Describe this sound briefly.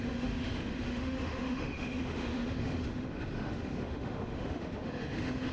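Canadian Pacific double-stack intermodal freight train passing at speed.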